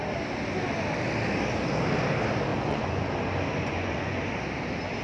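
Steady city traffic noise, swelling about one and a half seconds in as a vehicle passes, then settling again.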